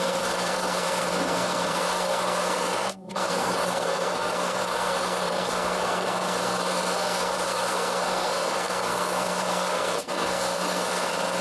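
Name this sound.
pressure washer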